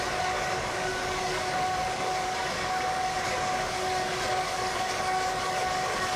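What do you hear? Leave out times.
Claas Jaguar 990 forage harvester chopping maize: a loud, steady machine noise with a constant whine held throughout.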